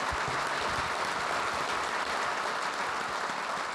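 Audience applause, with the panelists on stage clapping too. It is dense and steady, then eases off near the end.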